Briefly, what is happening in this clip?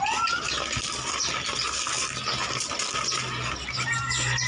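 Water buffalo hooves and footsteps crunching on gravel, with birds chirping throughout.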